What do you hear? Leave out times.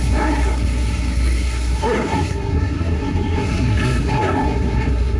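EMD 8-645 diesel engine of an EMD GL18B locomotive running under way, heard from inside the cab as a heavy steady rumble.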